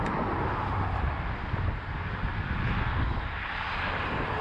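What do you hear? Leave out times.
Wind buffeting the microphone over the steady hiss and rumble of car traffic on the bridge.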